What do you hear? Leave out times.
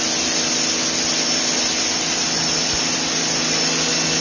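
Electric pressure washer running steadily, its motor and pump humming under the hiss of a 0-degree water jet blasting caked mud off a concrete floor.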